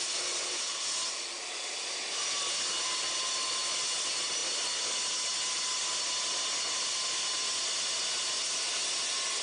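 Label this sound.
circular saw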